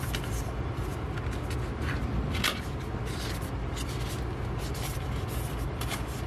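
A cardboard K-pop platform album being handled: its black folded card case slid out of the paper sleeve and unfolded, with rustling and scraping of card and one sharp click about two and a half seconds in, over a low steady hum.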